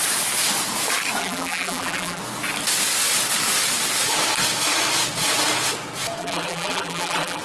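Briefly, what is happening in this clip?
Food-preparation handling sounds: ingredients and utensils scraping and clattering in a bowl.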